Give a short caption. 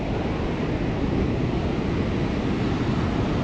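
Ocean surf breaking and washing up a sandy beach, with wind buffeting the microphone.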